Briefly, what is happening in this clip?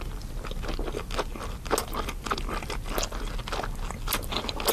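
Close-miked chewing of spicy stir-fried webfoot octopus (jjukkumi), a steady run of many small wet clicks from the mouth.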